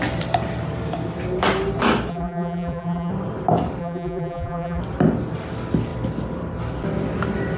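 Kitchen items being handled: two quick scrapes, then a sharp knock with a short ring about three and a half seconds in, followed by another knock and a couple of lighter taps.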